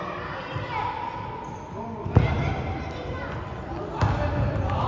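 Futsal ball struck hard on an indoor court, two sharp kicks ringing in the large hall's echo: the louder about two seconds in, another about three and a half seconds in.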